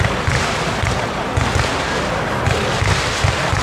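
Roman-candle bundle (Röder 'Wirrwarr' Lichterbündel) firing its stars, about nine short launch pops at an uneven pace.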